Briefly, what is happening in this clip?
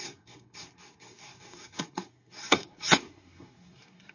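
Cordless drill driving screws through small steel hinge plates into a pine frame, in four short bursts of sharp clicks and knocks of metal and wood.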